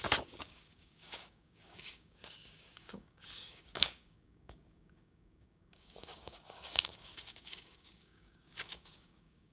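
Paper rustling and scraping as a paper key-card folder is handled: a run of short, faint rustles, the sharpest about four seconds in, then a longer rustle from about six to eight seconds.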